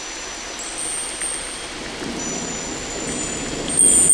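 Wind chimes tinkling in a relaxation soundscape: several high, ringing strikes that overlap and fade, the loudest near the end, over a soft, even hiss.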